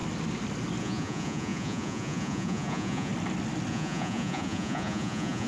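JCB backhoe loader's diesel engine running steadily while the machine works the bucket along a freshly dug drain.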